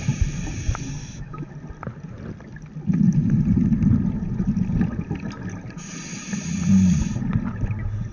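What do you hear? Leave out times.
A scuba diver breathing through a regulator underwater.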